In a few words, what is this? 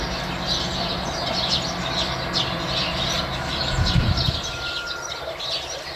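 bird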